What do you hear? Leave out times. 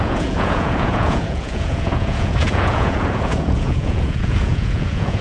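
Wind buffeting the microphone of a deck-mounted camera on a Hobie 18 catamaran sailing fast, with water rushing past the hull and bursts of splashing now and then.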